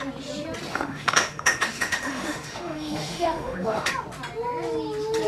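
Indistinct, wordless voice sounds, most of them in the second half, with a few sharp clicks and clatters of small objects about a second and a half to one and a half seconds in.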